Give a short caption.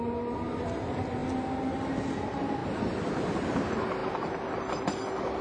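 Tram running on its rails.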